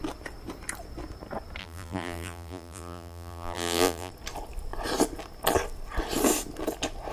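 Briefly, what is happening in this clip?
A person chewing and crunching boiled papaya stems and greens in peanut sauce, close-miked, with many small wet clicks of the mouth.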